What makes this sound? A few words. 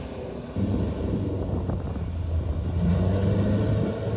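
airplane engine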